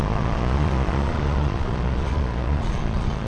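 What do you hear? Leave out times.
Steady low outdoor rumble, loud and even throughout.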